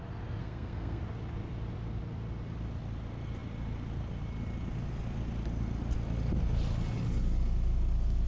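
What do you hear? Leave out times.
American Standard Silver Series heat pump outdoor unit running in defrost, its compressor humming steadily with the fan stopped while steam rises, the sound growing louder.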